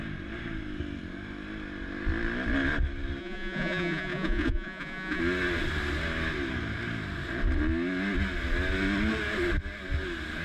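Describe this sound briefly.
KTM 350 SX-F single-cylinder four-stroke motocross engine revving up and dropping back again and again as the bike accelerates and shifts under racing load. A steady hiss runs underneath, with occasional sharp knocks.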